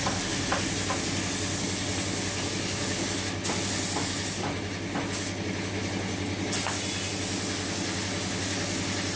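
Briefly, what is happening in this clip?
Paint spray gun hissing steadily as it sprays, over a steady low hum.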